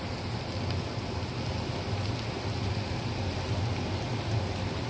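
Diced red potatoes frying in a skillet: a steady, even sizzle.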